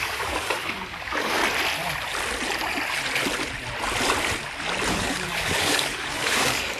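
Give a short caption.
Feet wading through shallow floodwater.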